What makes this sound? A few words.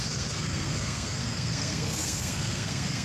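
ambient noise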